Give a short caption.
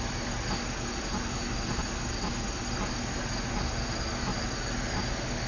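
A steady chorus of insects in the grass, high and evenly pulsing.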